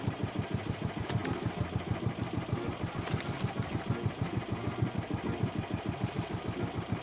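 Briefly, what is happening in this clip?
Small fishing boat's engine running steadily at a constant speed, with an even, rapid firing beat.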